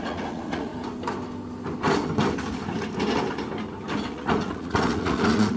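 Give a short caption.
CAT 320D hydraulic excavator's diesel engine running steadily, with irregular bursts of cracking and crunching as the bucket pushes through felled tree trunks, branches and soil.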